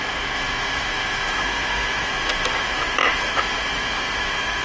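Steady electrical hum with a high whine, broken by a few light clicks and one sharp, louder click about three seconds in: metal alligator test clips being handled and clipped onto LED dome light wires.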